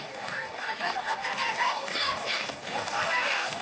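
Children shouting and calling out over one another, many high voices overlapping without a break.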